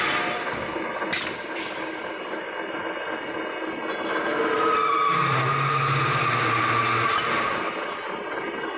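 Automatic pipe threading machine running, its die head cutting a thread on the end of a steel tube under coolant. There are a couple of sharp clicks about one and a half seconds in, and a steady whine with a low hum from about five to seven seconds in.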